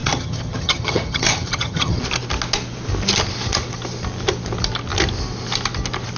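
Steel saw chain of a Black and Decker cordless lopper clinking and rattling as it is handled and worked off the guide bar: irregular light metallic clicks, the loudest about a second in.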